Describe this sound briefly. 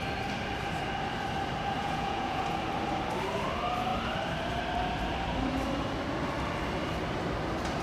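MTR Kwun Tong Line C-Train running through an underground station behind platform screen doors, with steady wheel-on-rail rumble.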